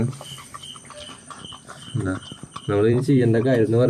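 A man's voice speaking Malayalam at the start and again from about three seconds in. In the quieter gap between, a faint, evenly repeating high chirp can be heard.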